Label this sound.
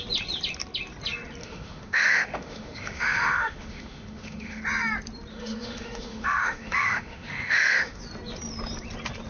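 crow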